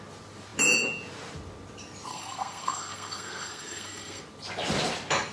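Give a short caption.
Off-camera kitchen handling noise.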